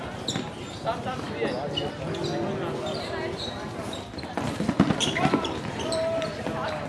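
Floorball play: sharp clicks and knocks of plastic sticks and the plastic ball striking each other and the court surface, scattered irregularly, with players' short shouts in between.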